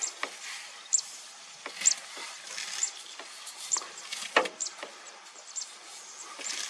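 An African elephant feeding on grass close by: irregular crackles and snaps of grass stems being pulled and torn, the loudest about four and a half seconds in.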